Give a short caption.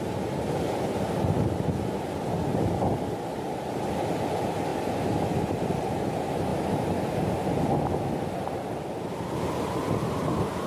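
Heavy overflow of water pouring over a reservoir spillway: a steady, deep rush of falling water.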